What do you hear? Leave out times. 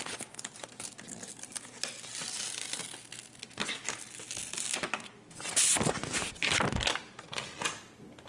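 Paper sticker sheets rustling and crinkling as stickers are peeled off their backing and pressed onto a paper page, in uneven bursts with a few sharp clicks.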